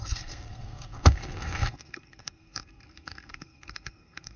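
Handling noise from working a small tool at the plastic cover of a relay on a furnace control board: light scrapes and clicks, with one sharper knock about a second in, then only faint scattered ticks.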